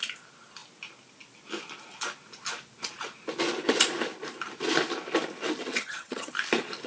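Close-up chewing of crunchy chips with cheese dip: a string of small, irregular crunches and wet mouth sounds.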